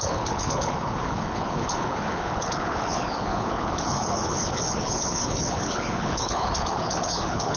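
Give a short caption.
Hummingbirds chipping and twittering at a feeder: runs of rapid, high, dry chips come and go throughout.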